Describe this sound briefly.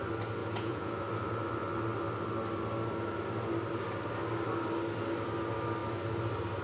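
Steady mechanical hum of refrigeration fans and compressors in a supermarket's walk-in cold room, holding several constant tones, with a few faint ticks of handling noise.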